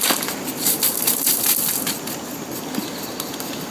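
A brush scratching through a dog's coat in quick repeated strokes, fading after about two seconds.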